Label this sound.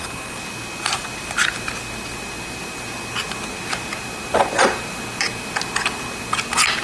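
plastic toy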